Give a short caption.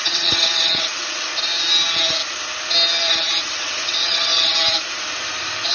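Corded angle grinder running.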